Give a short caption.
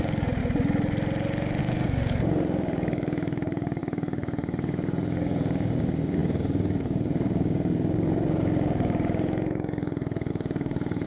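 Single-cylinder Briggs & Stratton 5 hp flathead go-kart engine exhausting through an open header.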